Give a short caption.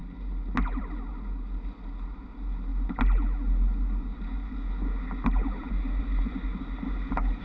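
Wind rumbling over a roof-mounted camera on a moving Škoda 21Tr trolleybus, with running noise underneath.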